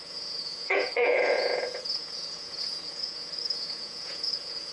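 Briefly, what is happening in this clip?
Tokay gecko calling: one longer opening note.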